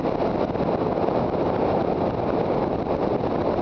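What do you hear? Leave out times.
Steady wind rush buffeting the microphone of a motorcycle riding at speed.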